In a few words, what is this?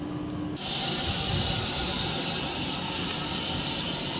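passenger train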